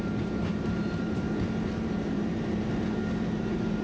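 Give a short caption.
Jet airliner's engines at takeoff thrust heard from inside the cabin: a loud, steady roar with a low hum and a thin whining tone above it, through the takeoff roll and liftoff.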